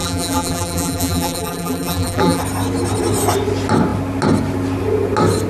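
Marker pen rubbing and squeaking on a whiteboard in a handful of short, irregular strokes as words are written, over a faint steady low hum.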